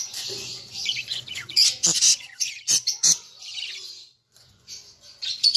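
Budgerigars chirping on and off, high and twittery, with a few sharp clicks and knocks from the wire cage as a chick is put back inside.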